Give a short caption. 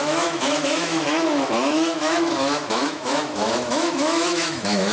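Sport quad bike (ATV) engine revving hard and repeatedly, its pitch rising and falling over and over as the quad is thrown through tight turns on pavement.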